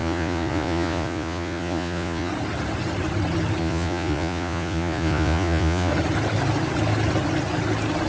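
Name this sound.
flowing water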